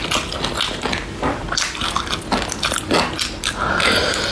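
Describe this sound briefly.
Close-miked mouth sounds of eating marinated snails: wet sucking of the meat from the shells, chewing, and many sharp clicks and crunches, with a few longer slurps.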